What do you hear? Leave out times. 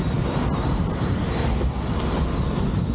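Steady wind rush and low rumble on a camera travelling on a moving vehicle, the wind buffeting the microphone, with a faint high whine above it.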